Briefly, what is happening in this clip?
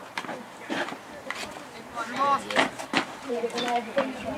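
Indistinct talk from several spectators' voices, with a few short sharp knocks in between.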